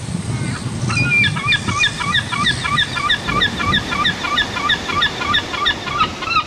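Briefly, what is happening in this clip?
Oystercatcher piping.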